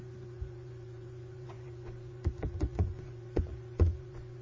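Computer keyboard keys tapped as a password is typed: a single faint click, then a quick run of about six key clicks near the end, over a steady low hum.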